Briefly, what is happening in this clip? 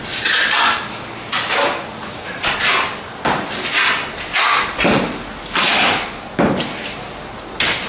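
Steel plastering trowel scraping across the wall as it spreads a white set coat of plaster.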